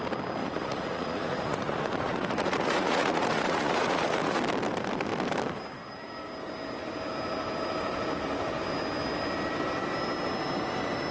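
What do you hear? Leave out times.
Helicopter heard from inside its cabin in flight.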